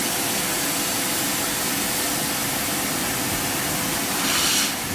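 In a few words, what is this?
running water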